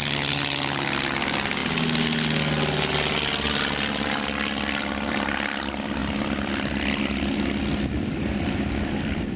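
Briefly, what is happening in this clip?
Van's RV kit planes' piston engines and propellers droning at high power during take-off and low passes. The pitch slides and the sound swells and eases each time a plane goes by.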